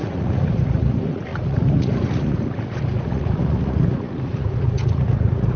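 A boat's engine running steadily at sea, with wind buffeting the microphone and water noise, and a few sharp knocks.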